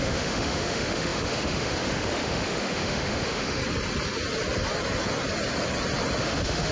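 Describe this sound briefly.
Mountain stream rushing and splashing over rocks, a steady, even roar of water.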